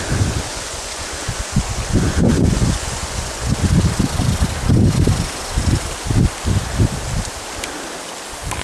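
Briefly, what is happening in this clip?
Wind buffeting the camcorder's microphone in irregular low gusts over a faint steady hiss.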